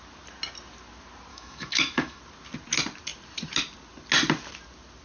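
Metal spoon clinking and scraping against plates and bowls in a handful of separate sharp clinks, the loudest about four seconds in.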